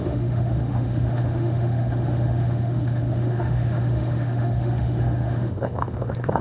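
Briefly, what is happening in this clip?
Technivorm Moccamaster drip coffee maker brewing: hot water gurgling and spraying steadily onto the grounds over a low steady hum.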